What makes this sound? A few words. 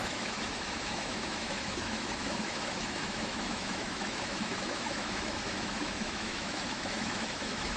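stream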